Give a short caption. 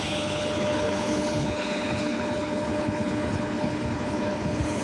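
Renfe Cercanías electric commuter train coming into a station.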